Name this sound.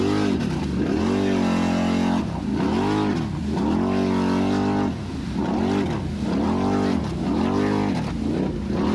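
ATV engine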